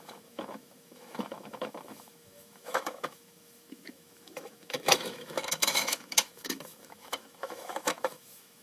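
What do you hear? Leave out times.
Die-cast toy cars and a plastic toy car-wash playset being handled: irregular small clicks, taps, scrapes and rattles of metal and plastic.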